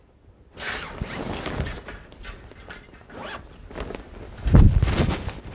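Clothing rustling as a black sequined jacket is handled and pulled on, starting just under a second in, with a dull low thump about three-quarters of the way through.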